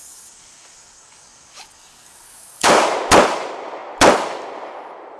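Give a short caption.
Four revolver shots from a Smith & Wesson M&P 360, each ringing out across the range.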